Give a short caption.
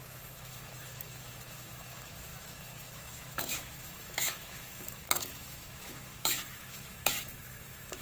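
Chicken feet simmering in adobo sauce in a metal wok, with a low steady sizzle. A metal utensil clinks and scrapes against the pan as it stirs.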